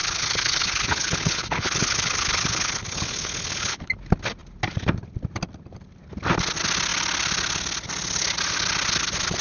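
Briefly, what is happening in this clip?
Rust-pitted steel crosscut saw blade being scrubbed by hand with an abrasive block: steady scratchy back-and-forth rubbing, broken by a few short pauses.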